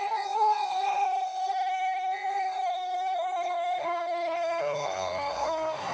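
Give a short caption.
Siren of a Pierce aerial ladder fire truck sounding a single long wail whose pitch falls slowly and steadily.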